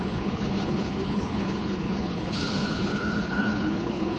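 Inside a MAN Lion's Classic city bus under way: the MAN E2876 CNG engine and road noise make a steady drone. About halfway in, a sharp burst of hissing air starts and lasts about a second and a half, and near the end a low whine slowly rises.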